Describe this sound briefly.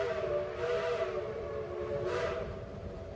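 Steam locomotive whistle blowing a chord of several notes at once.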